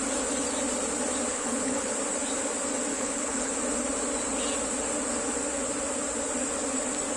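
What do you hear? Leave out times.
A colony of honey bees buzzing steadily on an opened hive, a dense even hum. A constant high-pitched hiss sits above it.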